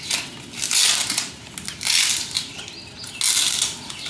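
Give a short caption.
Velcro straps on a paramotor cage being ripped open, one after another: short tearing rasps, often two close together, with pauses of handling between.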